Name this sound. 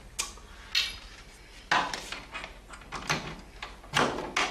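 door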